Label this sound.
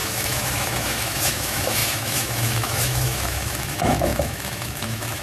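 frying pan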